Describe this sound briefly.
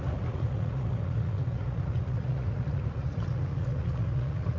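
Outboard motor of a small boat running steadily under way, with water rushing past the hull and wind on the microphone.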